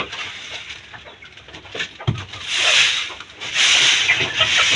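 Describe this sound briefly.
Straw bundle broom sweeping a gritty dirt and gravel floor.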